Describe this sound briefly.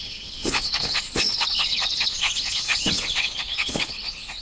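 Outdoor birdsong ambience: several small birds chirping and trilling over a faint steady hiss.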